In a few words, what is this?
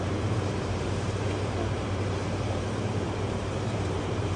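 electric train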